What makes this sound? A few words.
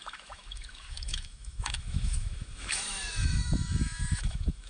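fishing reel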